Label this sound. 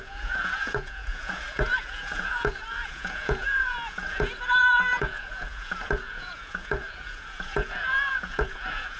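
dragon boat drum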